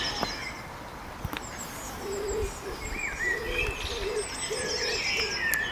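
Songbirds singing and chirping, with a low cooing call repeated in short phrases from about one and a half seconds in.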